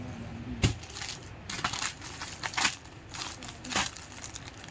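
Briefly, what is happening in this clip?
Clear plastic garment packaging crinkling and crackling irregularly as a folded suit is handled and pulled out of it.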